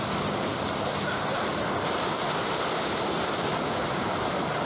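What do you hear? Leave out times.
Waves washing and wind blowing at sea, with wind buffeting the microphone and a faint steady low hum beneath.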